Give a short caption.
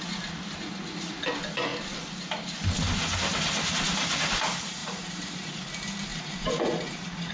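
Homemade Hero's engine, an aluminium drink can hung over a gas burner.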